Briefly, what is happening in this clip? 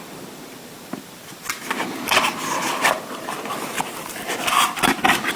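Paper and paperboard being handled: a small white cardboard box is opened and a folded paper instruction leaflet pulled out and unfolded, giving scattered rustling and crinkling with sharp little clicks and scrapes, coming in two main clusters.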